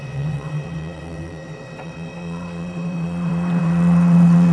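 Quickjack 5000TLX lift's hydraulic power unit running as it raises the lift: a steady motor hum that rises slightly in pitch at first and gets louder about halfway through.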